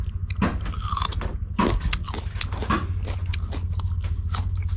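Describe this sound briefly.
A person eating fish and rice close to the microphone: chewing and biting, with many sharp, irregular mouth smacks and crunches.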